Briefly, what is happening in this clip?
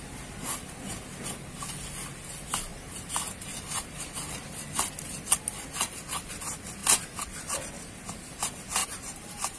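A knife blade shaving thin curls off a small dry stick: many short, irregular scraping strokes.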